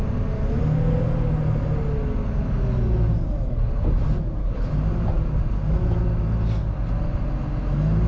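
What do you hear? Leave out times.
Loader's diesel engine, heard from inside the cab, running under load and revving up and down again and again as the machine drives and scoops road salt with its bucket.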